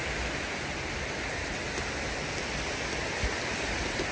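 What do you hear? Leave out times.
Steady wash of sea surf on a sandy beach.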